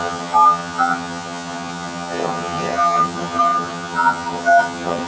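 iPhone keypad touch tones (DTMF) as a phone number is keyed in: three short two-note beeps in quick succession, a pause of about two seconds, then four more beeps about half a second apart, keying the digits 9, 7, 5 and then 1, 1, 0, 3.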